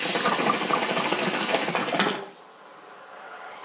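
Water bubbling in a Venture hookah's glass base as smoke is drawn through the hose, a steady, crackly bubbling. The submerged downstem has no diffuser, which gives heavier bubbling. The bubbling stops about two and a half seconds in, leaving a faint hiss.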